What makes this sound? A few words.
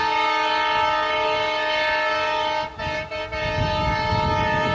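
train horn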